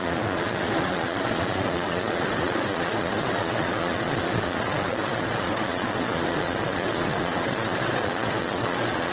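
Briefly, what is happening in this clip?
River in flood: fast, brown floodwater rushing past in a steady, unbroken noise.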